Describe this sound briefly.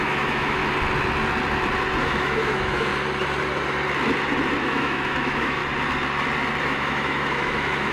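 Diesel engines of two farm tractors, a Massey Ferguson 5245 DI and a Mahindra, running hard under heavy load as they pull against each other, rear tyres spinning in the dirt.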